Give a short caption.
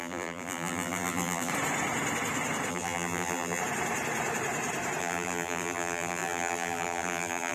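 Engine of a small wooden river boat running.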